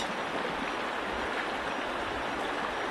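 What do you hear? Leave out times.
Shallow stream running over rocks: a steady rushing of water at an even level.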